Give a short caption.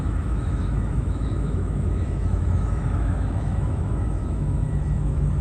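Outdoor ambience: a steady low rumble with faint, repeated bird chirps and insect calls over it.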